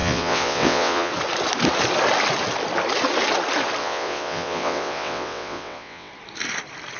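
Hooked taimen thrashing and splashing at the surface of a fast river current, over rushing water. The splashing dies down about five and a half seconds in.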